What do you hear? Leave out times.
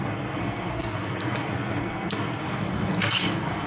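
Close-up eating sounds.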